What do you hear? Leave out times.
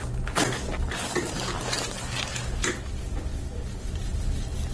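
Hands shifting and rubbing on the skin and the paper-covered table while the neck is held and positioned for a chiropractic neck adjustment, with a few short sharp clicks.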